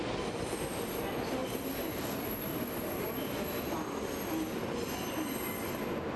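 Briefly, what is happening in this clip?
Kawasaki R143 subway car running, heard from inside the car: a steady rumble of wheels on the track.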